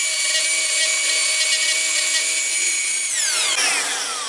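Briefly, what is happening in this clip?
Festool TS 75 track saw ripping a black walnut slab lengthwise along its guide rail, a steady high whine of motor and blade in the wood.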